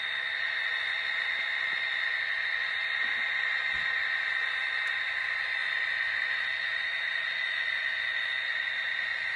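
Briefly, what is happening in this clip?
Model diesel locomotive running steadily along a model railway with its train of covered hoppers: a steady high whine over an even hiss that does not change.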